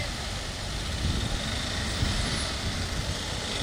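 Road traffic on a wet road: a steady low engine rumble with tyre hiss.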